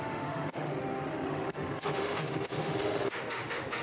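Shielded metal arc (stick) welding with an Eagle 606 hardfacing electrode: the arc crackles and hisses steadily, changing sharply about halfway through to a brighter hiss, then thinning out near the end.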